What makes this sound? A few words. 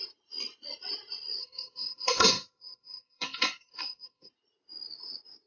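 slingshot shot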